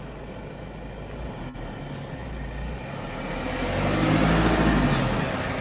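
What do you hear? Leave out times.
Motor vehicle engines idling steadily in a stopped line of traffic.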